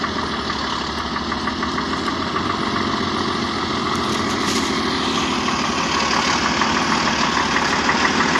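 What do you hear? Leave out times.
FAP 1620 log truck's diesel engine running as the loaded truck drives slowly toward the listener, growing steadily louder.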